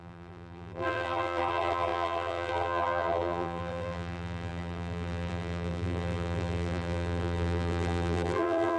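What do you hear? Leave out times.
Diesel freight locomotive horn: a long blast.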